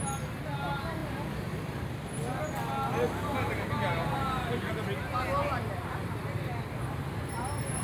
Zhongyang N. Rd., Sanchong Dist., New Taipei City - SoundWalk, Traditional markets
Sanzhong District, New Taipei City, Taiwan, 9 November